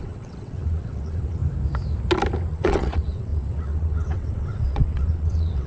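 A crow cawing twice, two short harsh calls about half a second apart a little over one and a half seconds in, over a low steady rumble.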